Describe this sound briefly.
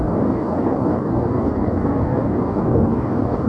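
Downtown city ambience: a steady, even low rumble with a faint humming tone running through it and no single event standing out.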